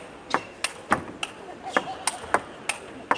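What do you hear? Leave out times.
Table tennis rally.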